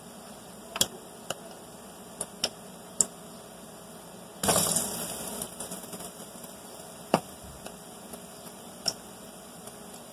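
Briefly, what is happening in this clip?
Batter-coated cauliflower florets deep-frying in hot oil: a faint steady sizzle with scattered sharp sputtering pops.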